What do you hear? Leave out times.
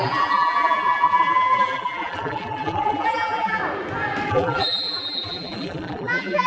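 Volleyball match in a gymnasium: players' and spectators' voices and calls echoing in the hall, with the thumps of the ball.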